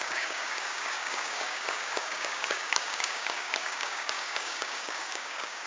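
Crowd applauding: many hands clapping together.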